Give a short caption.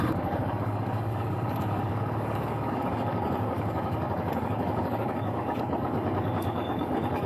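Royal Enfield Classic 350's single-cylinder engine running under way, with an even pulsing beat.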